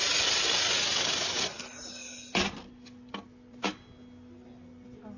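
Handheld fiber laser welder running with a steady hiss as it lays a weld, which stops about one and a half seconds in. Then come four sharp knocks as the welded steel piece is handled on the steel bench, the first the loudest, over a low steady hum.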